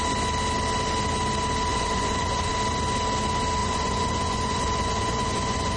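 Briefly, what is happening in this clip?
Steady engine and rotor drone of a helicopter in flight, heard from on board.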